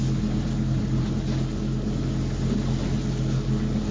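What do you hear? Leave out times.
Boat motor running steadily at slow cruising speed, an even low hum that holds the same pitch throughout.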